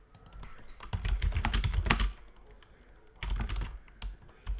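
Computer keyboard being typed on: three short bursts of quick keystrokes, a little over a second in, around the middle, and near the end, entering keyboard shortcuts.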